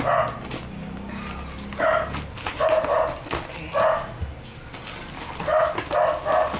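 A small dog yapping in repeated short, high barks that come in bunches, with faint clicks from a taped cardboard box being handled.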